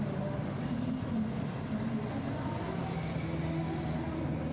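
Busy outdoor street ambience: crowd chatter mixed with road traffic noise.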